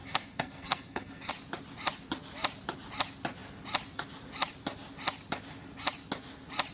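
AfterMath Kirinex Police M4-style airsoft rifle firing on semi-auto, a steady string of sharp shots at about three a second.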